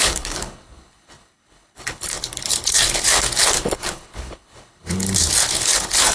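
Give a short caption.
Trading card pack wrappers being torn open and the cards inside handled, pack after pack.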